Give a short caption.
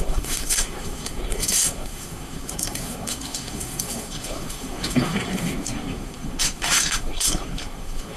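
Scattered sharp clicks and taps of trading cards and hard plastic card holders being handled on a tabletop.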